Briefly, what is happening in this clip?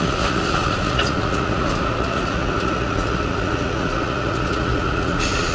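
Steady hum inside a KiHa 85 diesel railcar standing at the platform, its engine idling.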